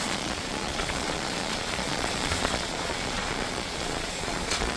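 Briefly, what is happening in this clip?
Heavy rain falling in a steady hiss.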